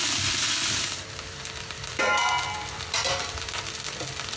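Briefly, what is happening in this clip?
Chopped cluster beans sizzling in oil in a non-stick kadai as they are stirred with a wooden spatula.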